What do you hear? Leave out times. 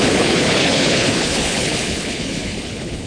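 Ocean waves breaking and washing back.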